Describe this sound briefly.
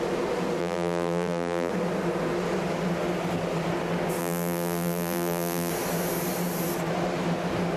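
Spray booth exhaust fan running with a steady hum and rushing noise. Over it, an HVLP spray gun gives short hissing bursts of spray.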